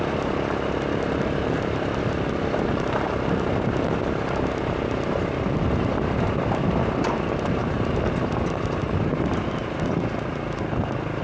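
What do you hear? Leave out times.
Go-kart engine running steadily.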